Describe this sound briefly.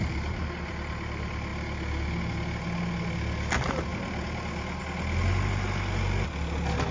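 Engine of heavy machinery idling steadily, a low even hum.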